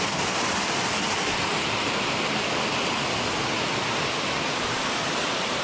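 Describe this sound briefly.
Copperas Falls, a narrow waterfall, pouring into a pool with a steady rush of falling water.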